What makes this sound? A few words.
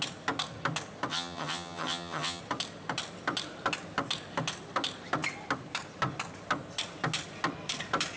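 table tennis ball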